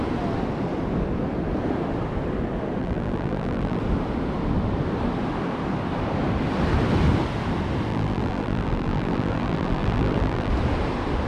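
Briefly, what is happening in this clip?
Ocean surf washing onto a beach in a steady rush.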